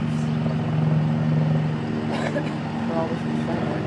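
Steady low hum of idling engines from armored police vehicles and trucks.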